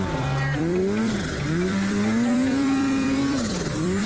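Snowmobile engine revving up and down as the rider works the throttle in deep powder: the pitch rises and falls several times, holding high for about a second and a half in the middle.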